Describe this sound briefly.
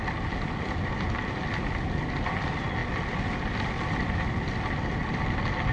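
Wind rumbling over a bike-mounted camera's microphone, mixed with the noise of bicycle tyres rolling on a gravel trail: a steady, heavy noise without any change.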